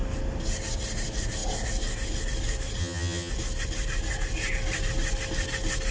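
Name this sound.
rubbing brass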